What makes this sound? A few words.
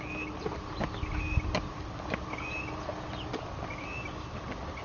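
bird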